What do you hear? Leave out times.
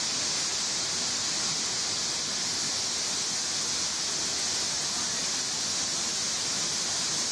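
Waterfall pouring into its plunge pool close by: a loud, steady, even rush of water that doesn't change.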